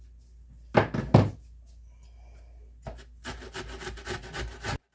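A few loud knocks about a second in as the box grater is handled, then zucchini being shredded on the stainless-steel box grater in quick rasping strokes from about three seconds in, cutting off suddenly near the end.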